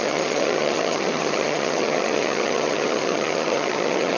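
Steady rushing of river water flowing over rocks, an even sound with no breaks.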